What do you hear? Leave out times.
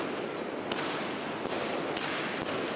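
Aerial fireworks display.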